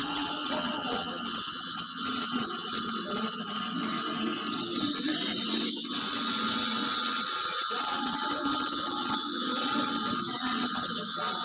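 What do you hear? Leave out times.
Electric tattoo machine buzzing steadily as it lines a stencilled design on the skin of a calf, with a steady high-pitched whine. A fainter, wavering sound sits underneath.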